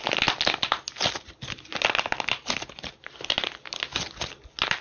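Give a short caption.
Hardened plaster clay crunching and crackling as hands squeeze and break it up inside soft clay: a dense, irregular run of small sharp cracks.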